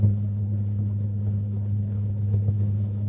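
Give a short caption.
C-130 Hercules's Allison T56 turboprop engines and four-bladed propellers in cruise, heard inside the cabin: a loud, steady drone with a strong, deep hum that holds level throughout.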